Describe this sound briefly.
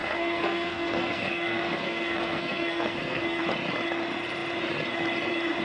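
Electric hand mixer running steadily at speed, its beaters whipping chilled cream and condensed milk in a stainless steel bowl, with an even motor whine.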